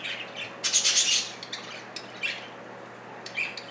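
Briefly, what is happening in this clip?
Budgerigars chirping and giving short, sharp squawks at irregular intervals while they scuffle over food.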